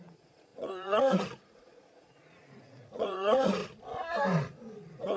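Lionesses snarling and growling in several loud bursts, with short gaps between them, warning off a leopard.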